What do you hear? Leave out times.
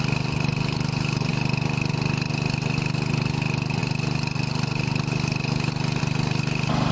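Small petrol-engine portable water pump running steadily, drawing water out of a ditch through its hose.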